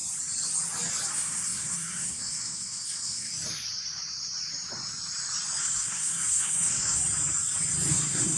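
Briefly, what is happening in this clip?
Steady, high-pitched chorus of insects calling continuously in the background.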